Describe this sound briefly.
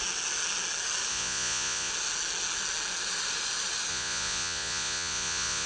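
Bale wrapper at work wrapping a round bale in plastic stretch film, heard from a camera riding on the machine: a steady hissing noise.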